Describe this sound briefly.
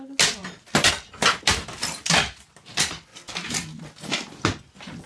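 Repeated knocks and cracks of old wood lath and plaster being torn off a wall.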